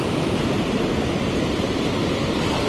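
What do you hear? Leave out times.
Ocean surf breaking and washing up a sandy beach, a steady rushing that swells and eases, with wind buffeting the microphone.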